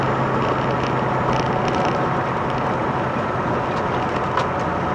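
Steady engine and road noise inside a moving vehicle's cab, with a low hum in the first couple of seconds and a single sharp click about four and a half seconds in.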